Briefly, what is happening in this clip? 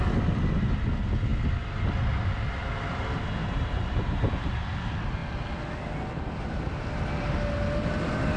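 New Holland T7.315 tractor's six-cylinder diesel engine running steadily while working a seven-furrow reversible plough.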